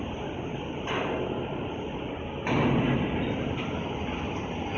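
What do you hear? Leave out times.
Large hydraulic cold forging press running through its stroke: a steady hydraulic power-unit and machinery noise, with several sharp metallic knocks.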